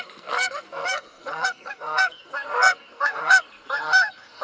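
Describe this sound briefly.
Geese honking rapidly and without pause, many calls overlapping as from a flock.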